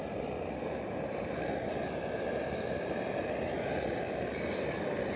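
MSR Dragonfly liquid-fuel camp stove burning under a pot of water, a steady, loud rushing noise.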